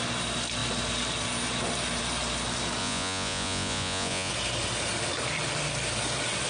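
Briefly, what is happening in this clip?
Steady rushing hiss with a faint low hum, broken by a few short knocks and clatters.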